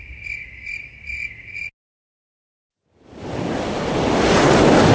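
Insects chirping in a pulsing high trill, about two pulses a second, that cuts off suddenly about two seconds in. After a second of silence, the wash of sea surf rises and swells loud near the end.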